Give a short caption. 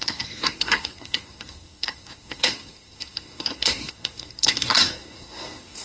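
Hard plastic marble-run parts and marbles clicking and clattering together in irregular sharp knocks.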